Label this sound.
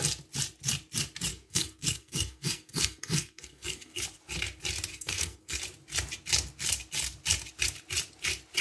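fish scaling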